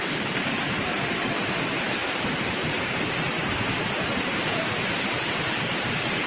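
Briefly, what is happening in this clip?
A rain-swollen mountain stream in spate, its fast water rushing steadily.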